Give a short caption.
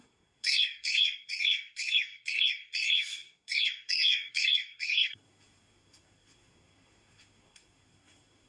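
Cockatiel screaming.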